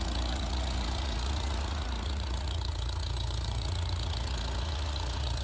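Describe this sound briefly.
A steady, loud engine idle close by, with a John Deere compact track loader working as it carries a round bale.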